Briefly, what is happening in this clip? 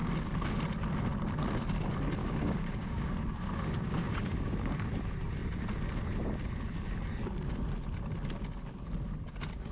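Steady rumble and wind buffeting from riding fast along a gravel track: tyres crunching over loose gravel, with wind blowing across the microphone.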